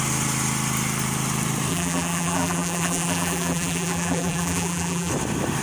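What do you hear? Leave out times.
Engine of a ride-on power trowel running steadily as its twin rotors work the surface of a fresh concrete slab.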